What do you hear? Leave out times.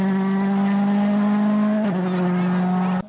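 1.6-litre turbocharged World Rally Car engines at full throttle. First one high, steady engine note holds.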